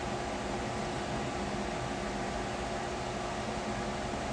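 Steady background hum and hiss of a running fan or appliance, with a faint steady tone in it.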